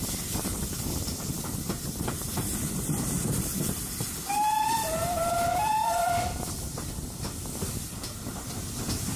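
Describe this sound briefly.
Heritage railway locomotive running slowly into a station, a steady rumble and hiss with scattered clicks.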